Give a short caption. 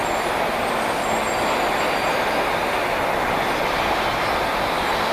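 Steady rumble of elevated subway trains on the steel structure, mixed with street traffic noise below.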